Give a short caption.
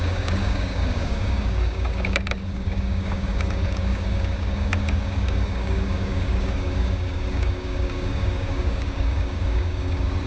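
Car engine running at moderate, slowly changing revs, heard from a camera mounted low on the outside of the moving car, with heavy wind buffeting on the microphone.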